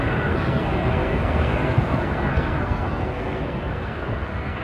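Boeing C-135FR Stratotanker's four CFM56 turbofans at take-off power as it climbs away just after lift-off: a steady jet rumble with a thin whine on top, slowly fading over the second half.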